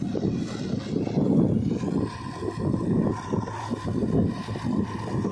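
Diesel engines of a JCB 3DX backhoe loader and a Powertrac 434 DS tractor running together, an uneven rumble that rises and falls.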